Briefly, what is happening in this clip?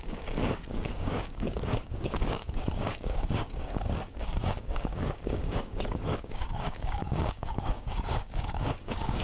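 A person biting and chewing a chunk of freezer frost.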